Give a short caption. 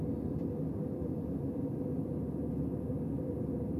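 Steady cabin noise of an airliner in flight: jet engines and rushing airflow heard from inside the cabin as an even, loud rumble with a steady hum.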